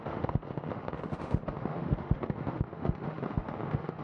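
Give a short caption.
Beehive fireworks: a barrage of bottle rockets and firecrackers fired into the crowd. It makes a dense, unbroken crackle of rapid bangs.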